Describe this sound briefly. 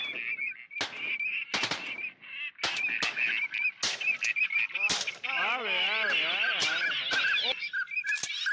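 Shotgun shots, over a dozen, fired in quick uneven succession at ducks flying overhead, over continuous calling of waterfowl.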